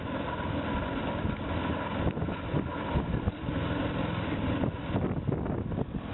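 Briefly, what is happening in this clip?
Kohler 6.5 hp petrol engine of a kerbing machine running steadily under load while the machine extrudes a concrete kerb.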